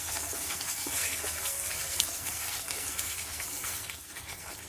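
Creamy paneer masala gravy simmering in a pan over a medium flame, with a soft, steady bubbling crackle as a wooden spatula stirs through it.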